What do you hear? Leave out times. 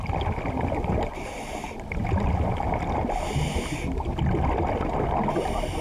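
Scuba diver breathing underwater through a regulator.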